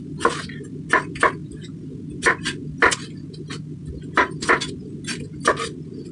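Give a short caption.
Kitchen knife cutting peeled potatoes into chunks on a wooden cutting board.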